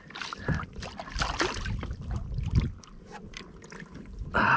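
Water splashing and knocking against a kayak as a small Spanish mackerel is reeled up alongside and lifted out, with scattered small splashes and clicks, then a louder rushing splash about four and a half seconds in.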